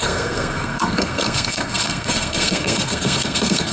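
Small clicks and taps of plastic engine-bay trim and a hand tool being handled and fitted, with one sharp click about a second in and a lighter one just after.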